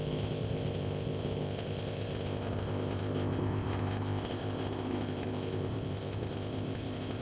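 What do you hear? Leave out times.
Yamaha XS650 air-cooled parallel-twin engine of a vintage racing sidecar running hard at speed, heard onboard with steady wind rush.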